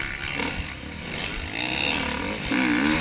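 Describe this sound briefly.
KTM motocross bike engine under hard riding, revving up and down again and again as the throttle opens and closes through turns and jumps, heard close up from a helmet-mounted camera.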